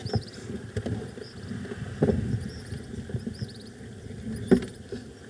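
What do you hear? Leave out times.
Low rustling and a few soft thumps, with small birds chirping faintly and repeatedly in the background.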